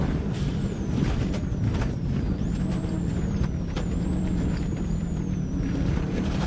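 Subaru Impreza GT rally car's turbocharged flat-four engine heard from inside the cabin at speed, the engine note dipping as the car slows, with gravel clattering against the underbody throughout.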